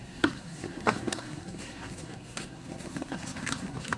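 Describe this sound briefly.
Dry cement powder and small clumps crumbled by hand and sifted through the fingers: faint soft crunching and scattered small ticks.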